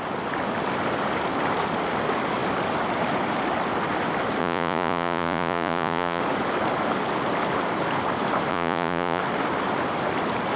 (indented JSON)
{
  "title": "白鮑溪, Shoufeng Township - sound of water streams",
  "date": "2014-08-28 11:58:00",
  "description": "sound of water streams, The weather is very hot\nZoom H2n MS+ XY",
  "latitude": "23.89",
  "longitude": "121.51",
  "altitude": "74",
  "timezone": "Asia/Taipei"
}